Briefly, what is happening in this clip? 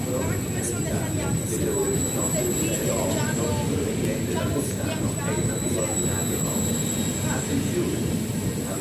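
Double-deck electric regional train rolling slowly along the platform, a steady low rumble of wheels and running gear, with people's voices chattering over it.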